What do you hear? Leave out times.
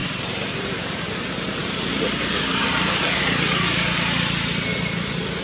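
A motor vehicle passing some way off.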